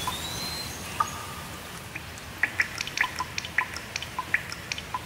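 Rain falling with a steady hiss. From about halfway through, water drops drip and plink in quick irregular succession, a few each second.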